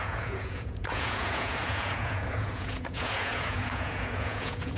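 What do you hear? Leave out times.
Damp sand-cement mix being crumbled by hand and dropped back into a plastic tub.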